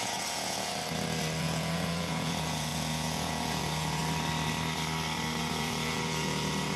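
Backpack brush cutter's small petrol engine running steadily while its nylon string head spins against the grass; the engine note changes and grows stronger about half a second in.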